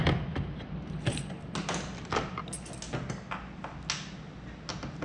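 Small metal hand tools and parts tapping and clinking on a workbench: a dozen or so sharp taps, some ringing briefly, over a low steady hum.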